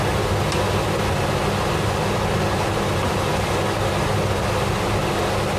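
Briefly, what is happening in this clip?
A steady electric fan hum with a rush of air.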